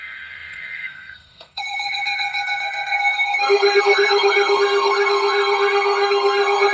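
Several NOAA weather radios sounding their alert alarms at once for an incoming warning: a short tone, then from about one and a half seconds in several steady alarm tones together, joined about three seconds in by a warbling siren-like tone that sweeps up and down about three times a second.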